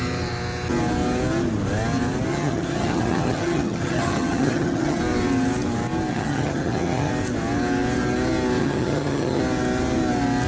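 Ski-Doo Formula III snowmobile's two-stroke engine running under load through deep powder snow, its pitch rising and falling again and again as the throttle is worked, then holding steadier in the second half.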